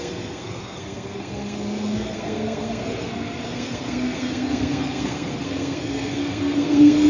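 Meitetsu Panorama Super electric train pulling out of a station platform, the hum of its motors rising steadily in pitch as it gathers speed and growing louder.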